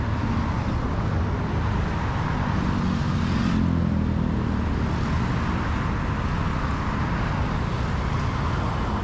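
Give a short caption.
Riding on a motorcycle taxi through busy city traffic: steady motorcycle engine and road rumble mixed with the noise of surrounding cars, with several brief hissing surges.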